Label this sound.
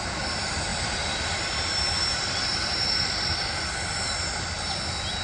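airplane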